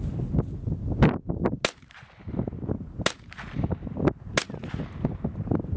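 A Ruger LC Carbine in 5.7×28 mm firing about four single shots, each a sharp crack, spaced roughly one to one and a half seconds apart, with wind buffeting the microphone.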